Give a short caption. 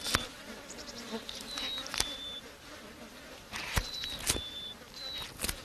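Flies buzzing around a carrion carcass. A bird's short two-note whistle.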